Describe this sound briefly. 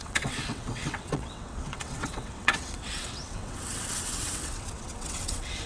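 Scattered light clicks and rustles of cables and plugs being handled and connected to a portable power station, over a faint outdoor background.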